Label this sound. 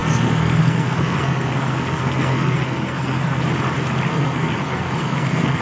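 ambient noise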